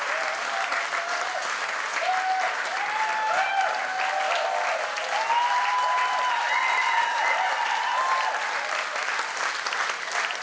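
Concert audience applauding: dense clapping, with long held cheering calls that rise and fall over it.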